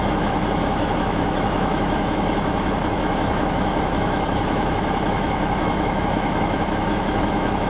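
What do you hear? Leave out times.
Heavy trucks idling steadily.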